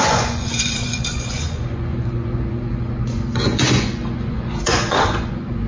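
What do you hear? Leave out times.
Metal rod rammed down a rifle barrel to knock a stuck, expanded cartridge case out of the rust-pitted chamber.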